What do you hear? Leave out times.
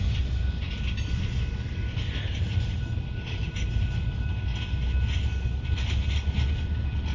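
Double-stack container train rolling past: a steady low rumble of the well cars with fast clicking and rattling from the wheels and running gear, and a faint steady high whine.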